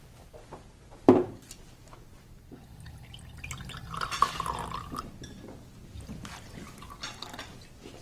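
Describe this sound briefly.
Whiskey being served at a bar.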